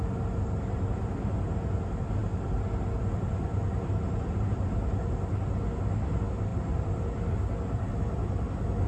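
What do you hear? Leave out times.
Semi-truck cruising at highway speed, heard from inside the cab: a steady low engine drone with road noise.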